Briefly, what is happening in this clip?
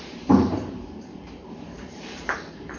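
Handling noise from a hanging ceiling lamp being fitted to its ceiling mount.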